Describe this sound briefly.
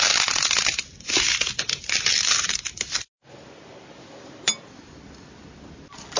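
Hands pressing, squeezing and kneading slime: repeated crackly, squishy strokes one after another.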